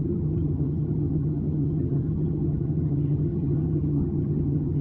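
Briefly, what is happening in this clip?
Steady cabin noise of a Boeing 737-800 in flight: the deep, even drone of its CFM56 jet engines and the rush of air past the fuselage.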